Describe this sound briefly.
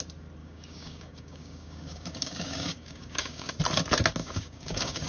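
A taped cardboard shipping box being cut and pulled open.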